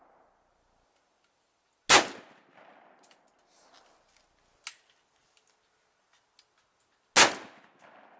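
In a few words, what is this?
rifle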